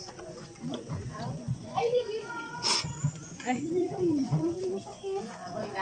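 Several people talking indistinctly, with a sharp click about three seconds in.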